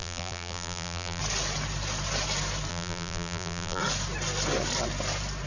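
Macaque giving one short call about four seconds in, with a fainter call just under a second later, over a steady background hiss.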